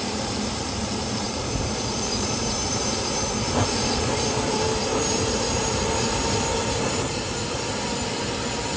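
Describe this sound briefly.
International Harvester HT-340 tractor's small gas turbine spooling up.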